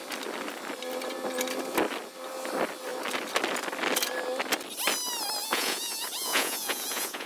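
Mini excavator engine running steadily while its bucket presses brush and branches down into a dump truck bed, with repeated sharp cracks of branches breaking under it. The engine note drops away about four and a half seconds in and a wavering high-pitched squeal follows.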